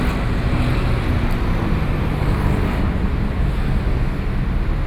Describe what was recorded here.
Walking on the street, Traffic Sound, Through different shops and homes, Walking in the direction of the East, Please turn up the volume, Binaural recordings, Zoom H4n+ Soundman OKM II